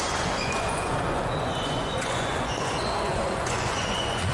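Badminton rally: sharp cracks of rackets striking the shuttlecock, twice about two seconds apart, over short high squeaks of court shoes on the wooden floor and the thud of footfalls.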